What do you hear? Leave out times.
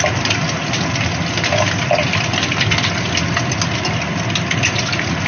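Peeled boiled quail eggs frying in hot oil in a wok: steady sizzling with frequent small crackles and pops.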